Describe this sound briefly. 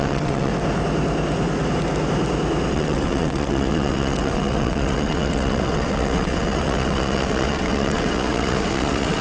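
British Rail Class 43 HST power car pulling away under power, its diesel engine running loud and steady with a whine over it, as the power car passes close and the Pullman coaches start to roll by.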